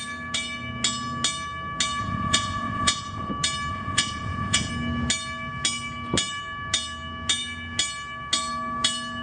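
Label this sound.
crossing bell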